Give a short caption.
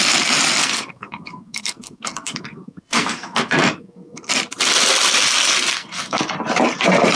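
Boxes and packaging being handled and packed.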